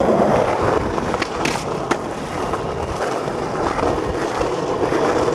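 Skateboard wheels rolling over asphalt, a steady rumble, with a few light clicks about one and a half to two seconds in.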